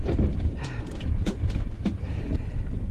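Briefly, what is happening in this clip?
Knocks and taps of a fishing rod and a big red snapper being handled on a fibreglass boat deck.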